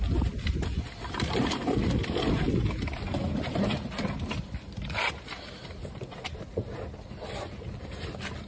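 Rustling, scraping and knocking as plastic-wrapped packages are pulled out of a hidden cavity under a car's floor carpet, over a low rumble; the handling is busiest in the first half and quieter toward the end.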